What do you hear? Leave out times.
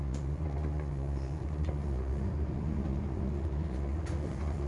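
Double-decker bus running, heard from the upper deck.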